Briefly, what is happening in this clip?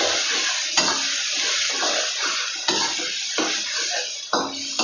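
Pork with shrimp paste sizzling in a frying pan while it is stirred.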